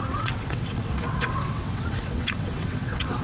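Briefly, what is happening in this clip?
Crisp bites and chewing into a raw green mango: a string of sharp crunches.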